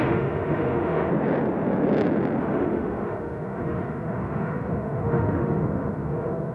Sound effects > Vehicles
F22 Fighter Jet Flyover
F22 flyover recorded at the air force academy.
fighter-jet, plane, F22, aviation, jet, flying, aircraft, aeroplane, Air-force, flyover, fighter, airplane, military